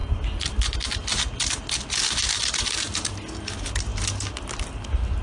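A run of sharp, irregular clicks and crackles, densest about two seconds in and thinning out towards the end, over a low steady rumble.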